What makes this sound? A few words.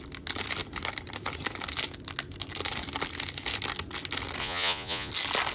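card pack wrapper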